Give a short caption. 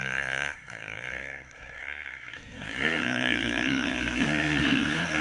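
Suzuki RM-Z450 four-stroke single-cylinder dirt bike engine running hard, its pitch rising and falling with the throttle.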